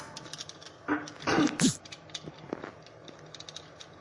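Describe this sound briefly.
African grey parrot biting and chewing a small plastic toy car, its beak making irregular clicks, taps and crunches.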